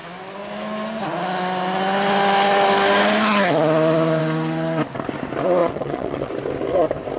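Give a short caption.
A rally car's engine at full throttle, growing louder as it approaches.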